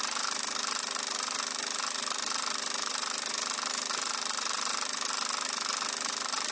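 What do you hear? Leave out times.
Film projector running: a steady mechanical clatter and whir.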